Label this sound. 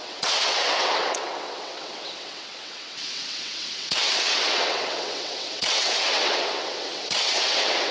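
pistol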